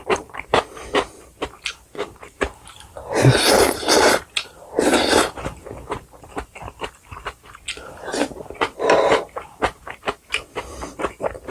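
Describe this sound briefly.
Close-miked eating of janchi guksu (Korean noodle soup): constant wet chewing and mouth clicks, broken by several louder slurps of noodles.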